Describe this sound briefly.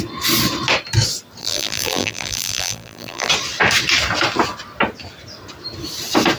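Paper cards and craft supplies being handled on a table.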